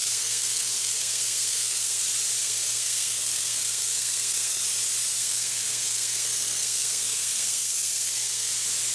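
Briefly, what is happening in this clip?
DeVilbiss Finish Line 3 spray gun hissing steadily as compressed air set to about 22 psi atomizes primer onto a bare aluminium wing panel.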